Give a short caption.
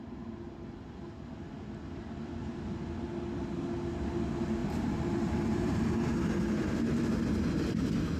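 Freight train of container and tank-container wagons behind a DB Cargo Class 185 electric locomotive, approaching and running past.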